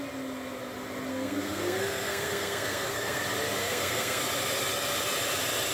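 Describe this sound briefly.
Samsung VW9000 (VW17H9090HC) bagless canister vacuum cleaner running loudly.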